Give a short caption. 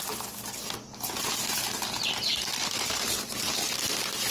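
Paper takeout bag rustling and crinkling as a hand rummages inside it, in irregular handfuls with short pauses.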